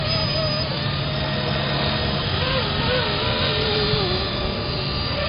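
Electric Blade SR collective-pitch RC helicopter flying overhead: a thin motor-and-rotor whine that wavers up and down in pitch as it manoeuvres, over a steady low hum.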